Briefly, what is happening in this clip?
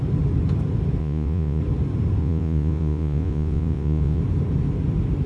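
Steady low rumble inside the cabin of an Airbus A320 in flight: engine and airflow noise heard from a window seat over the wing, with a faint steady tone above it.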